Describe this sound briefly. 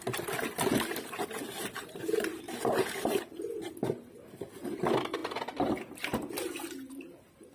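Water splashing and sloshing as a hand scrubs in the muddy water filling a plastic toy truck's bed, with irregular knocks and rubbing on the plastic.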